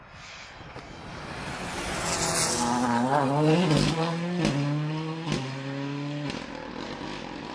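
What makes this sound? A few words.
rally car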